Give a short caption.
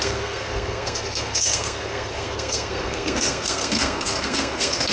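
Ceiling fan pull-chain switch being worked, with its metal bead chain rattling.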